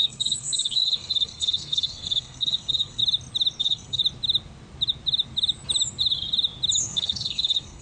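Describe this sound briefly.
Crickets chirping.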